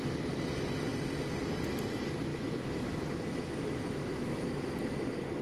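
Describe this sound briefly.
Fighter jet engines running on the airfield: a loud, steady jet noise.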